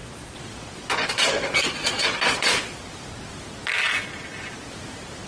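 Small metal lock parts, a key and the brass pins of a lock cylinder's barrel, clicking and clinking as they are handled and set down on a table: a quick run of light clicks from about one to two and a half seconds in, then a short scrape around three and a half seconds in.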